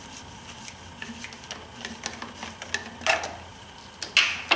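Irregular small metallic clicks and a few sharper knocks near the end, from a hose clamp being tightened down on a BMW M52TU/M54 upper intake boot with a hand tool.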